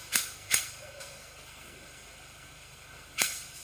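Airsoft gun shots as sharp single pops: three in quick succession in the first second, then another about three and a half seconds in.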